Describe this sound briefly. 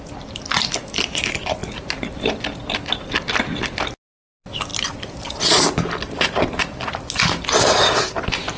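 Close-miked chewing and biting of squid.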